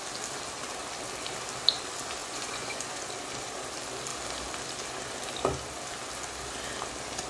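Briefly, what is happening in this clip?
Onion-tomato masala sizzling in a frying pan with a steady faint hiss. A couple of light knocks.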